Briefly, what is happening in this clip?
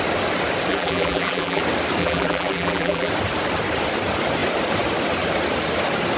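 Rain falling steadily, an even, dense hiss with no letup.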